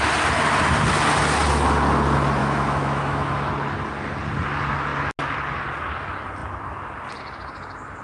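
A car passing on the road, loudest about a second in, then fading away over the next few seconds.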